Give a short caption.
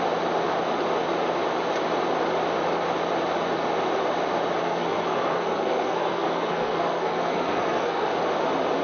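Steady cockpit noise of a Bombardier DHC-8-400 in flight: the drone of its Pratt & Whitney PW150A turboprops and propellers under an even rush of airflow, with a steady low hum.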